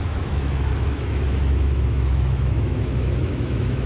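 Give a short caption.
Steady rush of water pouring over a dam spillway, with a heavy low rumble underneath.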